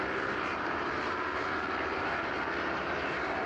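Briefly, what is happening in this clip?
Several racing motorcycle engines running hard at high revs, their pitch climbing through the gears and dropping on downshifts as the pack laps the road course. The sound is a steady blend of overlapping engine notes.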